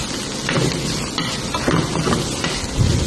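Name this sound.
frying pan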